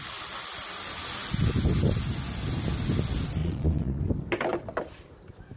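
Cordless electric ratchet running for about four seconds, spinning out a coil-pack hold-down bolt, with a low rattle joining about halfway through; it stops suddenly and a few light clicks follow.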